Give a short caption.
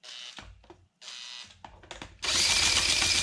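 Small Webster model four-stroke engine being spun over with a cordless drill on its crank.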